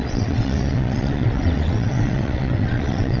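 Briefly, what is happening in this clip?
Container freight train's wagons rolling across a steel truss rail bridge: a steady, continuous rumble of wheels on the rails and bridge deck.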